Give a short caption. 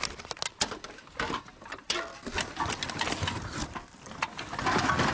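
Empty aluminium drink cans and plastic bottles clinking, clattering and crinkling as they are handled and tipped into a bulk bag, with rustling of the bag and the cardboard box.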